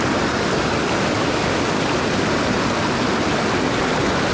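Creek water rushing steadily over rocks in a shallow riffle, an even wash of noise.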